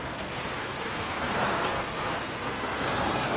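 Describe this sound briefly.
Loud, steady wind rush buffeting the microphone of a camera moving at road speed.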